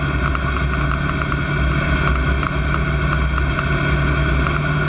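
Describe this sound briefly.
Dirt track stock car's engine running on track, heard from inside the cockpit.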